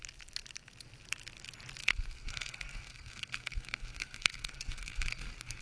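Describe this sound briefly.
Skis sliding over snow with a dense crackle of small clicks and scrapes, over a low wind rumble on the microphone.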